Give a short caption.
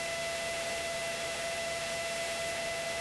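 Loud, steady radio static hiss on the aircraft's headset audio feed.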